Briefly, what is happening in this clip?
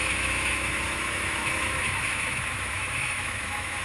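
Racing kart engine at full race pace, heard from the driver's seat: the revs climb on the straights and drop several times going into the corners, with a steady low rumble underneath.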